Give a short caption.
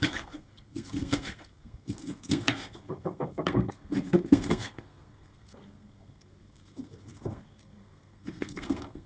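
Kitchen knife sawing through a whole Atlantic bonito on a plastic cutting board, cutting it crosswise into steaks through flesh and backbone.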